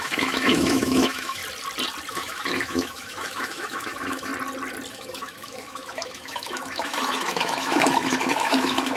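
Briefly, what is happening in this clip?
A toilet flushing.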